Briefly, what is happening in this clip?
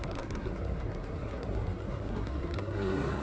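A vehicle running with a steady low rumble.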